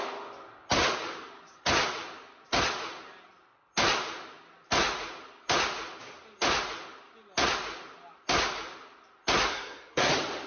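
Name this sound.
gunshot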